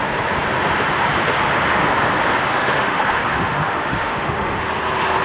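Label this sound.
jet airliner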